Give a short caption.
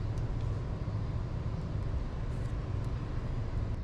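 Steady low outdoor rumble with a fluttering quality, with a few faint light clicks scattered through it.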